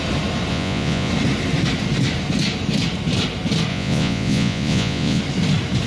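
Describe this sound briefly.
Class 66 diesel locomotive, with its two-stroke V12 engine, running through the station at the head of a tank-wagon freight train.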